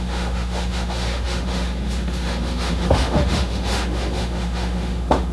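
Eraser wiping a whiteboard in quick back-and-forth strokes, a rhythmic rubbing over a steady low hum.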